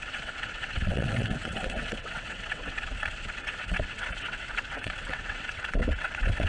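Muffled underwater sound picked up by a submerged camera: a steady water hiss with several low thumps, the loudest about five and a half seconds in.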